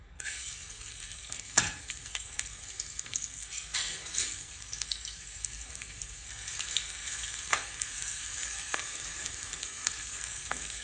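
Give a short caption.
Minced garlic sizzling in hot oil in a non-stick wok.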